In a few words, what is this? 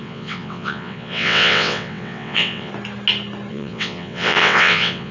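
eating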